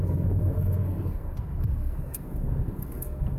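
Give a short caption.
Car engine and road rumble heard from inside the cabin while driving, with occasional light clicks and rattles.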